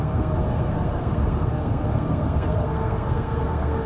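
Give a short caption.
Steady low rumble of airflow and engine noise aboard a tanker aircraft in flight during aerial refuelling.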